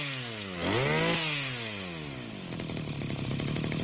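Zenoah GE2KC brush cutter's small two-stroke engine revved up and down twice, its pitch rising and falling, then settling to a steady idle a little under three seconds in.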